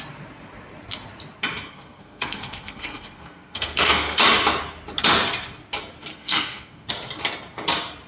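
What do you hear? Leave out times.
Metal clicks and short scrapes of an open-ended spanner turning the bolt on a solar panel clamp and knocking against the clamp and panel frame as the panel is fixed to its rail.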